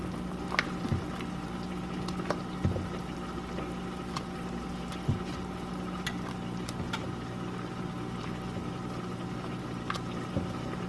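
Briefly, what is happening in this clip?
Pot of chicken broth bubbling hot over a steady hum.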